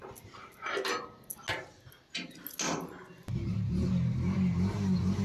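Brass padlock on a metal gate being unlocked and handled: scattered metal clicks and rattles, with a sharp clank about three seconds in. Then a steady low rumble sets in for the last two seconds as the gate is pushed.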